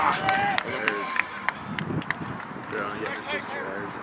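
Several voices shouting at once across an open rugby pitch, loudest in the first second, with a few sharp claps among them. No clear words come through.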